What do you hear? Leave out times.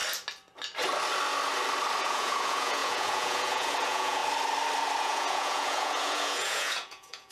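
Craftsman 20V brushless cordless reciprocating saw cutting through a wooden board on speed setting one, its highest speed.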